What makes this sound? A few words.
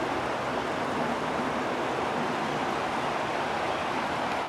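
stream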